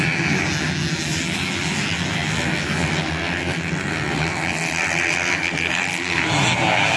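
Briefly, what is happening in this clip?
A pack of standard underbone motorcycles racing together, many small engines running at once with overlapping pitches rising and falling as riders throttle up and back off.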